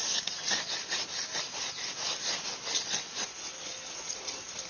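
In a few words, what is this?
parang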